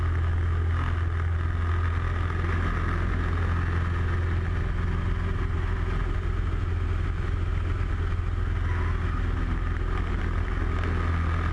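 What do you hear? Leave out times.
Single piston engine and propeller of a light aerobatic airplane droning steadily, heard from inside the cockpit.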